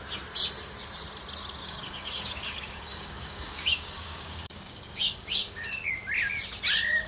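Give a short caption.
Small songbirds singing and calling.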